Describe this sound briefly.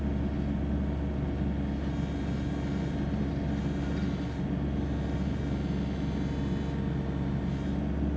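Komatsu PC16 mini excavator's diesel engine running steadily while the arm swings and the bucket starts digging into the ground.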